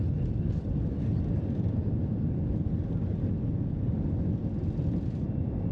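Airbus A320 at takeoff thrust, heard from inside the cabin over the wing: a loud, steady rumble of the engines and the wheels on the runway, through rotation and liftoff. About five and a half seconds in, the higher hiss thins out as the wheels leave the ground.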